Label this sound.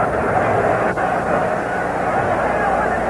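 crowd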